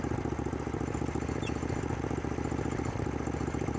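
Small petrol engine of a portable bandsaw sawmill idling steadily, with the saw head at rest and not cutting.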